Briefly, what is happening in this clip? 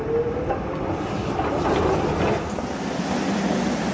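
Electric tram pulling away and running.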